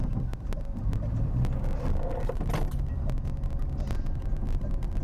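Car driving slowly over a rough forest dirt track, heard from inside the cabin: a steady low engine drone with many short knocks and rattles.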